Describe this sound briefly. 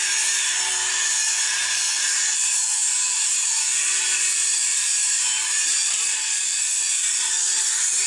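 Power tool working the steel of a wrought-iron gate, a loud, steady grinding hiss with a faint steady hum beneath it.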